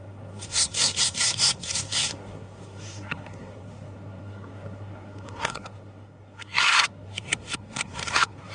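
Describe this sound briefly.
Toy plastic play-food fruits being pulled apart at their hook-and-loop (Velcro) seams: several short bursts of fast ripping, with plastic pieces knocking and rubbing against each other in between. A steady low hum runs underneath.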